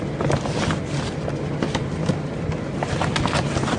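Handling noise: irregular light taps, clicks and scrapes as a hand and a phone camera brush along a wooden floor joist and the steel trailer frame, over a faint steady low hum.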